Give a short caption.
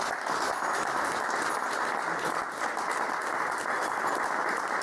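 Audience applauding: the clapping breaks out suddenly as the play ends and keeps up at a steady level.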